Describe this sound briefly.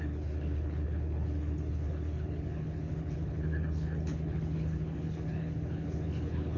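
Steady rumble inside a moving diesel regional train.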